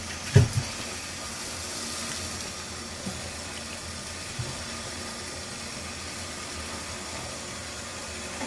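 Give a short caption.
Pot of water at the boil hissing and bubbling steadily, with a few knocks as ears of sweet corn are put in.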